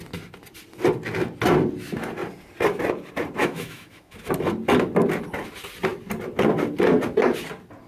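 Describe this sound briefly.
Flexible plastic fresh-air duct being pushed and worked into its slot in a classic Mini's front panel: plastic rubbing and scraping against the metal bodywork in a series of irregular scrapes and knocks.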